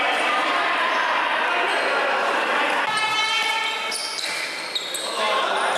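Basketball bounced on a wooden gym floor amid players' voices and calls in the hall.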